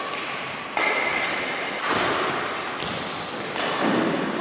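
Badminton rally: rackets striking a shuttlecock back and forth, a sharp hit roughly once a second, each ringing out in the echo of a large hall. Short high squeaks, typical of sports shoes on a wooden court, come between the hits.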